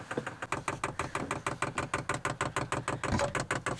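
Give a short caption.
Fuel dosing pump of a 12 V 3 kW diesel air heater ticking rapidly and evenly while it primes the fuel line, over a steady hum.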